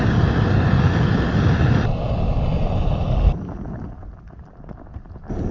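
Canister gas camping stove burning at full flame under a titanium pot, a steady hiss. It drops away suddenly with a brief knock about three seconds in and comes back just before the end.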